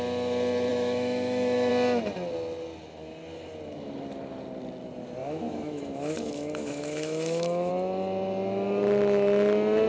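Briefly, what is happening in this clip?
Ski-Doo snowmobile engine held at high, steady revs while ploughing through deep powder, with a few brief dips in the throttle.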